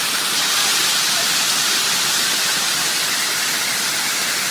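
Geyser erupting: a steady rushing hiss of spray and steam that holds even throughout.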